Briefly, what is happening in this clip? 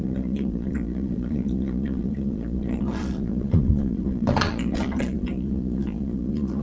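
A man chewing a mouthful of waffle spread with peanut butter: soft, faint, sticky chewing clicks, a little louder in a few moments, over a low steady room hum.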